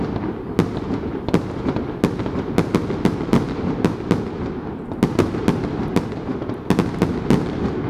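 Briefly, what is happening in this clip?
Fireworks display.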